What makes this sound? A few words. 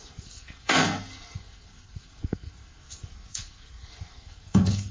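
plastic bottles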